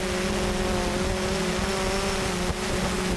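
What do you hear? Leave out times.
Blade 350QX quadcopter's brushless motors and propellers droning steadily, heard up close from a GoPro mounted under the quad, the pitch wavering slightly as the quad slowly descends. A faint high whine sits above the drone.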